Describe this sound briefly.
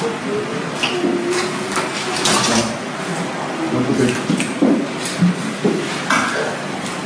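Plates and spoons clinking and clattering as food is served at a table.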